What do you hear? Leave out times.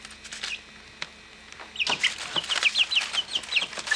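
Young chickens peeping in short high chirps with scuffling and rustling.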